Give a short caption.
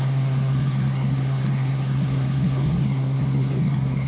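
Car engine idling with a steady, unchanging low drone.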